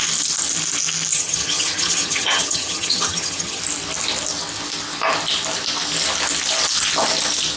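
Boiled peanuts and potato cubes sizzling in hot oil in a kadhai: a steady crackling hiss with a few sharper pops.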